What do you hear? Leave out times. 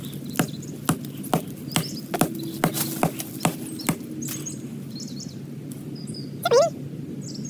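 Hatchet chopping into the trunk of a small standing tree.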